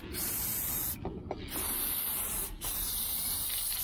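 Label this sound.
spray can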